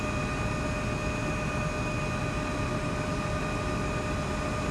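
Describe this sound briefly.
Helicopter in flight heard on board: steady engine and rotor noise with a high whine that holds an even pitch throughout.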